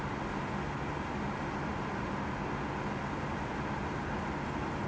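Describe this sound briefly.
Tesla Model 3 climate-control blower running with the fan turned up, heard from inside the cabin.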